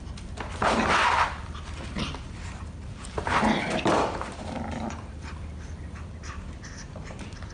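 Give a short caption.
Shih Tzu puppy growling in play in short spells, with scuffles and knocks in between as it tussles in a plastic tray.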